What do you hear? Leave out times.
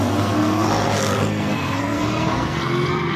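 Drift cars sliding in tandem, one a Nissan S13 with a swapped Lexus 3UZ V8: engines revving up and down hard over squealing, skidding tyres.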